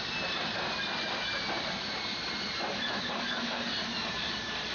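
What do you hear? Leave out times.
Open-sided safari truck driving over a rough dirt track: steady engine and road noise with scattered knocks and rattles from the vehicle body. A faint thin whine slowly falls in pitch through most of it.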